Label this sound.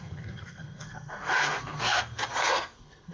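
zipper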